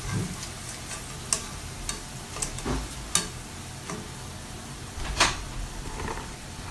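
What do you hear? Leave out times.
Wire spider skimmer clicking and scraping against the rim of a stone-coated frying pan as fried pakoras are lifted and drained from the oil. The clicks come at irregular times.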